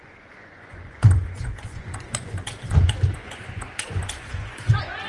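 Table tennis rally: the plastic ball makes sharp clicks off the rackets and table at roughly two per second, starting about a second in, with low thuds underneath. A voice calls out near the end as the point finishes.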